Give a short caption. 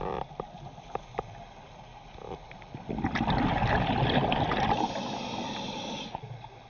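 Scuba diver breathing through a regulator underwater.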